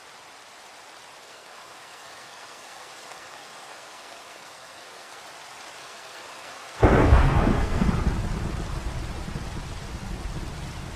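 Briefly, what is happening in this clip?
Rain fading in to a steady hiss.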